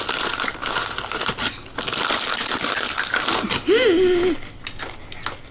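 Ruffles potato chip bag crinkling as hands reach in and pull out chips, densest in the first three seconds. A short vocal hum comes about four seconds in.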